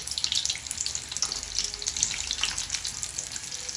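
Vegetable spring rolls frying in hot oil in a pan, a steady dense crackle and sizzle.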